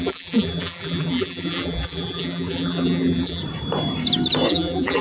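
Close-up crunching and chewing of fried kerupuk crackers eaten by hand, a few sharp crunches spread through the moment.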